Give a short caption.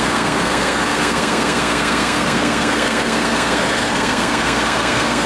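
Claas Tucano 430 Montana combine harvester's diesel engine running steadily.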